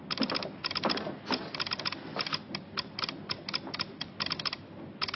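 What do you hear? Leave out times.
Telegraph key of a ship's radio clicking out Morse code in quick, irregular runs.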